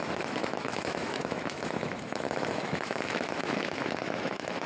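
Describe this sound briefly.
Many fireworks and firecrackers going off at once, a continuous dense crackle of overlapping pops and bangs with no break.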